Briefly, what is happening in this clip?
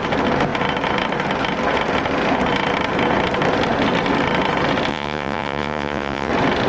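Class 115 diesel multiple unit running along the line, heard from inside the carriage: a steady, even mix of engine and wheel-on-rail noise with a faint hum under it.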